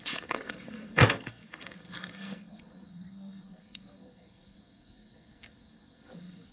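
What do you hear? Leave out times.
Handling of ice-fishing gear on the ice.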